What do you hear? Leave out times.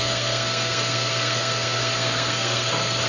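Table saw running steadily.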